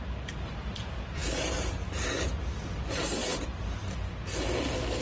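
A person slurping buckwheat noodles (memil-guksu), four long hissing slurps about a second apart.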